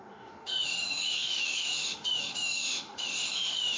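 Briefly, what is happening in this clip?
Small birds giving harsh, high-pitched calls in short bursts, over and over with brief gaps. These are the alarm calls of birds mobbing a perched owl.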